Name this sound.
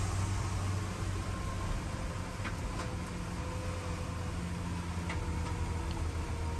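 truck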